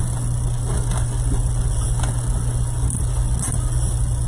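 Steady electrical mains hum, with a few faint clicks and light rustles as a ribbon bow and its zip tie are handled. The strongest click comes about three and a half seconds in.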